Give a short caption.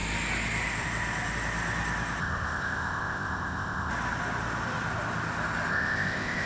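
A passenger river boat's engine running steadily under way: a constant low hum under a steady rushing noise.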